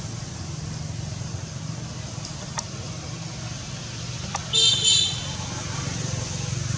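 Steady low rumble of road traffic, with two faint clicks and, about four and a half seconds in, a brief loud high-pitched double squeal.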